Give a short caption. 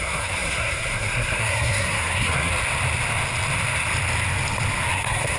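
Steady wind rumble on an action-camera microphone over open sea.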